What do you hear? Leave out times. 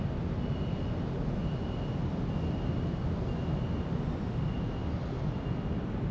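FPV drone's motors whining.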